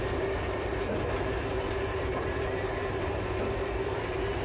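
Air compressor running with a steady drone and a constant hum.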